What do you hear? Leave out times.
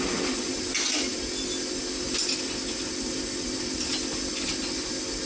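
Steady hum and hiss of a large repair shop, with a few short, light metallic clicks and clinks as a mechanic works by hand at a car's wheel hub, fitting wheel spacers.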